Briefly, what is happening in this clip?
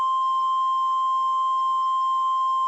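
NOAA Weather Radio 1050 Hz warning alarm tone, one steady high-pitched beep.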